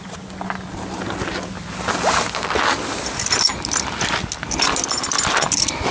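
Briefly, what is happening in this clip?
Car keys jangling among scattered clicks and knocks of handling.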